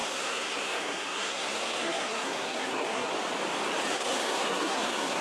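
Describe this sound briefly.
Small waves breaking and washing up a sandy beach.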